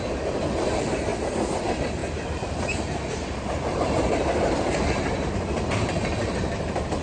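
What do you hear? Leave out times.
Freight cars of a BNSF train rolling past at speed, steel wheels running on the rails.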